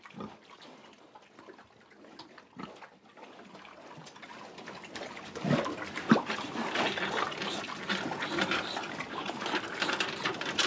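Pigs grunting, a few low single grunts at first. From about halfway it swells into a louder, busy din of a pen of pigs, with sharper squeal-like cries.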